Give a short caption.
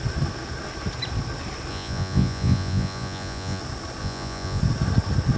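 Quarter horse's hooves thudding irregularly on soft arena dirt as it turns and moves off under a rider, with a few short high squeaks.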